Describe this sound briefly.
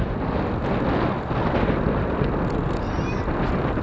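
Wind buffeting the microphone of a bicycle-mounted camera while riding.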